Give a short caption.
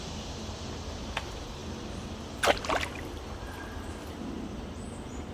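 Outdoor insect chorus, a steady high chirring that slowly fades.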